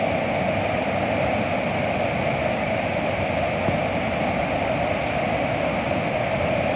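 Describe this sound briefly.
River whitewater rushing steadily over a standing wave, a constant unbroken rush of water.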